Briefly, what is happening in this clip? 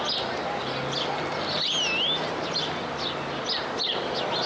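European greenfinch singing.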